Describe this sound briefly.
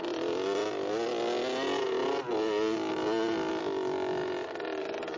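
Motocross dirt bike engine running hard on a dirt track.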